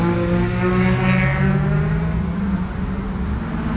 Scarborough UK - Scarborough Road Races 2017 ... 600s ...
Cock o' the North road races ... Oliver's Mount ... 600cc motorbike practice ...
24 June 2017, 09:15